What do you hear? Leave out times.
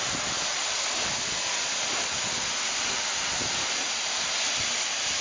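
Steam locomotive LNER Peppercorn A1 Pacific 60163 Tornado standing at the platform, its escaping steam making a loud, steady hiss.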